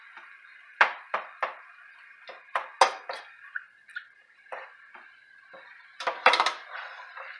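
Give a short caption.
Ground turkey sizzling in a stainless steel pot as a spatula stirs it, knocking and scraping against the pot.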